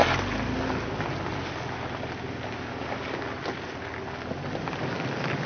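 Jeep Wrangler TJ engine running at low revs as it crawls slowly over a rock, with a few light knocks of the tyres and chassis on stone.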